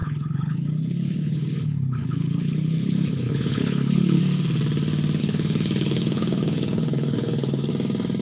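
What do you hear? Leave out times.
A motor vehicle's engine runs close by.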